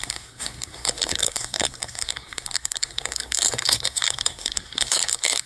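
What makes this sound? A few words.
plastic bag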